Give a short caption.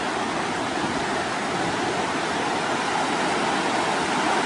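Heavy surf from a rough sea, a dense, steady rush of breaking waves.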